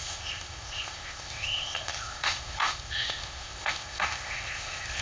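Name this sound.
brick chopping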